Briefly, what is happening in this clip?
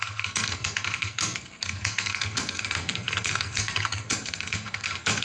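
Fast touch-typing on a ProDot computer keyboard.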